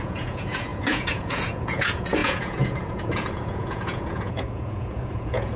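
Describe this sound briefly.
Irregular light clicks and clacks of fishing rods being handled and set into the holders of a wall-mounted track rod rack.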